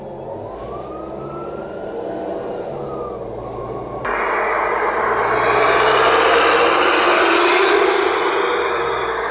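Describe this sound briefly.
Cabin sound of a LiAZ 5292.67 city bus under way: the engine and transmission drone steadily, their pitch rising and falling a couple of times as the bus speeds up and shifts.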